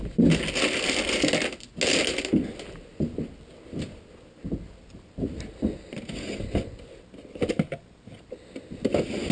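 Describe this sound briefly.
Footsteps of a person walking slowly on a hard floor, heard up close from a body-worn camera.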